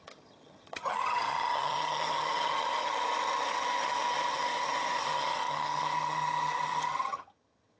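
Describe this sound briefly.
Clicks and knocks of the unit being handled.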